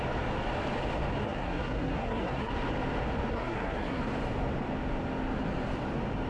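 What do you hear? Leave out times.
Steady rushing, rumbling noise of a 5,000-watt electric bike being ridden along a snowy road, with a faint steady hum underneath.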